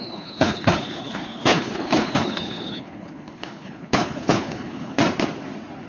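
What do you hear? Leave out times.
Fireworks display: a rapid, continuous barrage of aerial shell launches and sharp bursts.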